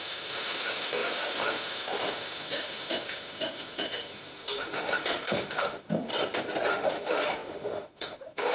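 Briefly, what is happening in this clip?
Onion-tomato masala frying in oil in a steel pressure cooker, sizzling as a spoon stirs and scrapes it, with clinks of the spoon on the pot.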